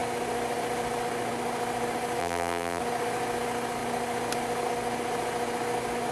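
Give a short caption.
Steady machine hum with a constant pitched drone that does not change.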